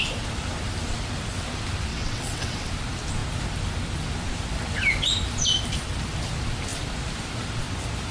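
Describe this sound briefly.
Bird calls slowed to a quarter of their speed, so they come out lower and drawn out.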